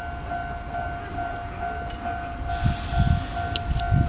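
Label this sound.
level crossing alarm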